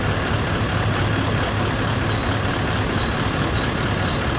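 Toyota LandCruiser 76 Series' V8 turbo-diesel engine running steadily at low revs as the truck crawls slowly over rough dirt track, with faint high chirps above it.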